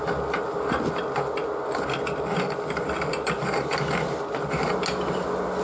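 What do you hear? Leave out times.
Brass pipe union nuts and fittings of a backwash water filter being screwed on by hand and shifted into line: irregular small metallic clicks and ticks, with a faint steady hum underneath.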